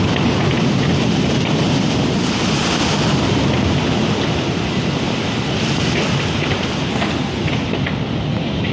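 Wind rushing over the microphone and sea water washing, a steady noisy rush. Short sharp crackles come and go throughout.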